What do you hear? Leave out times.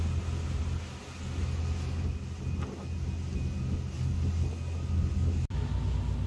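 Motorboat engine running steadily at cruising speed under way, a low drone mixed with the rush of wind and water.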